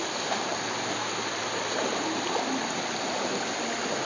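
Steady rushing of flowing floodwater.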